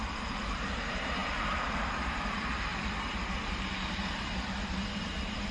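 Jet engines of a Boeing 777-300 airliner running steadily at a distance: a low rumble with a faint whine above it, swelling a little about two seconds in.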